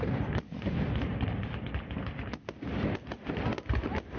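Fireworks bursting close by in quick succession: many sharp bangs and pops with crackling between them.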